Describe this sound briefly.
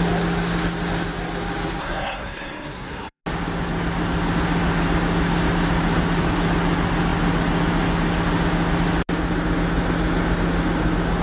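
Class 56 diesel locomotive, Ruston-Paxman 16-cylinder engine, idling with a steady low drone.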